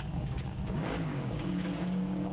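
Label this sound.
buggy engine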